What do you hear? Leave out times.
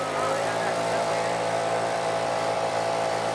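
Backpack leaf blower revving up and running at a steady high speed with a strong rush of air.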